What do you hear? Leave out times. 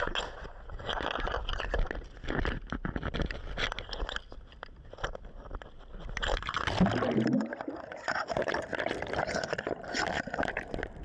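Sea water splashing and sloshing over an action camera's microphone with a heavy low rumble as the camera floats at the surface after being dropped overboard.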